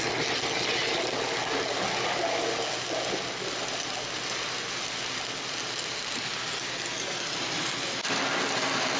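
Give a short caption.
Stick (shielded metal arc) welding with a 7018 low-hydrogen electrode: the arc crackles steadily as a horizontal fill stringer is run along a groove weld.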